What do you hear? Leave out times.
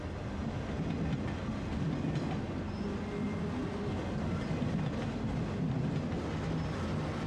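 Freight cars rolling past, with steel wheels running on the rails in a steady rumble and a few faint short squeals.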